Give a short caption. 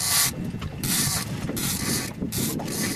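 Low rumble of wind and water aboard a small boat.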